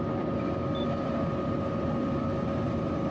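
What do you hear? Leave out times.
Narrow-gauge electric train: a steady electric hum with two even tones over a rumble that grows louder as a 1966 Skoda-built 1500 V DC electric locomotive rolls slowly up the track.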